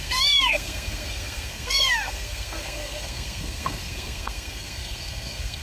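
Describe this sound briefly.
Kitten meowing.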